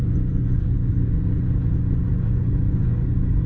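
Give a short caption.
Diesel air heater running: a loud steady drone with several steady low hum tones.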